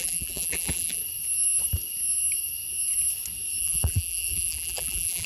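Steady high-pitched insect chorus, a continuous shrill drone, with scattered light clicks and knocks throughout.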